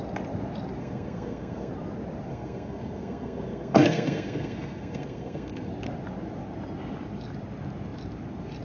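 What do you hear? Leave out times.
Steady background noise broken by two loud, sharp bangs.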